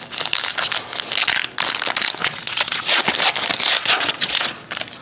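A 2012 Topps Gypsy Queen baseball card pack being torn open by hand. Its wrapper crinkles and crackles in a dense run of rustles for about four seconds, then dies down near the end.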